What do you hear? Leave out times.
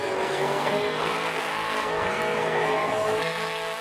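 Car engine revving hard with tyres squealing as it spins donuts in a burnout.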